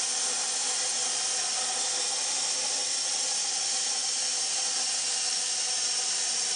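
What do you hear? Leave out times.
Plasma torch cutting a steel pipe: a steady, loud hiss with a thin high whine in it.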